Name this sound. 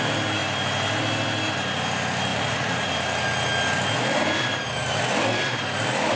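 car engine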